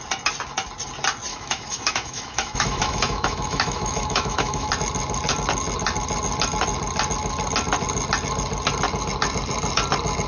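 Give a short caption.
Märklin 4117/8 toy steam engine running with belt-driven drive models, making a steady rapid clicking.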